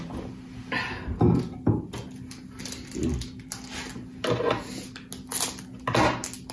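A small candy packet being handled and torn open by hand, with scattered rustles and a few sharp knocks, the loudest knock near the end.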